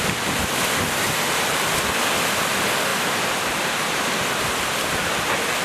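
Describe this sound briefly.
Rough sea surf breaking and washing in, a steady roar of waves.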